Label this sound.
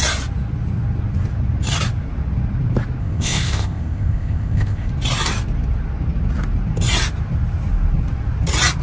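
scraping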